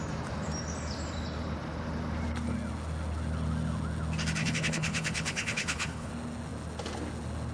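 A Eurasian magpie's harsh rattling chatter, a rapid run of about a dozen notes a second lasting about a second and a half, about four seconds in. This chatter is the alarm call magpies give when mobbing a cat. Faint short chirps near the start, over a steady low hum.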